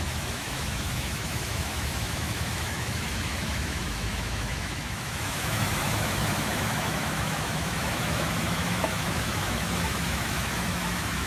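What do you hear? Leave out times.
Floodwater rushing across a street: a steady noise of fast-running water.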